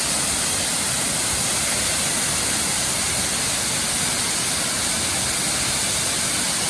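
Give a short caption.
Steady rush of Russell Falls, a tiered waterfall, pouring onto the rocky creek below it.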